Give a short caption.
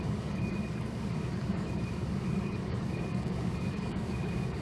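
Steady low rumble of street traffic, with a Hankai tram approaching in the distance.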